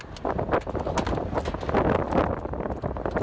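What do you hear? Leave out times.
Gloved hands pulling plastic multi-pin wire connectors off a furnace control board: a run of irregular clicks, snaps and rattles of plastic and wire, over a low rumble of wind on the microphone.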